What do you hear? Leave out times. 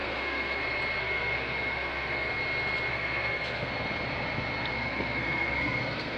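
Sandstorm wind heard from inside a truck cab.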